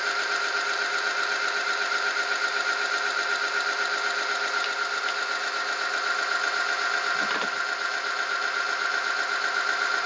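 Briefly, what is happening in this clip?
Oil-film test machine running under load: its electric motor turns a steel roller through hot 5W-30 oil against a weighted steel sample, which is being gouged as the oil film is tested. It gives a steady, loud high whine over a rough mechanical running noise.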